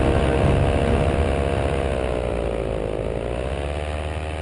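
Paramotor engine and propeller running, the pitch dipping about two and a half seconds in and then rising back. The sound grows steadily fainter throughout.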